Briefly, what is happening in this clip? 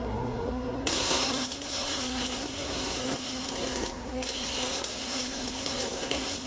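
Stick-welding arc of a 7018 electrode laying the capping pass on an overhead plate joint.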